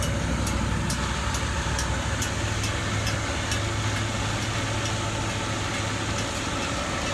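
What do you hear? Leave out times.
Blower fan of a geothermal (earth-tube) air system running steadily, pushing ground-cooled air.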